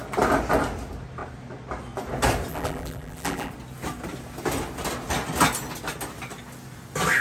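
Clatter and knocking of a wire folding shopping cart and boxes being pulled out of a packed storage unit, with plastic bags rustling: a run of short, sharp knocks and rattles.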